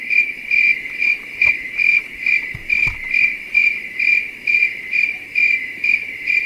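Insect chirping in a steady rhythm, about two and a half high-pitched chirps a second, cutting off suddenly near the end.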